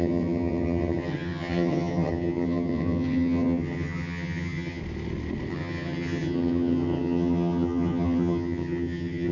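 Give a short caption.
Motocross bike engine heard up close from a bike-mounted camera. It revs up and down over and over as the rider accelerates, shifts and backs off around the track.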